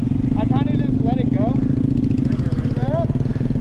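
Honda Grom's 125 cc single-cylinder engine with stock exhaust idling steadily.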